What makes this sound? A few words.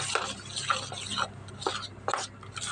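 stirring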